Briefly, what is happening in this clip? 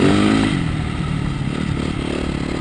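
2010 Yamaha YZ450F's single-cylinder four-stroke engine pulling hard, its pitch dipping and climbing again at gear changes.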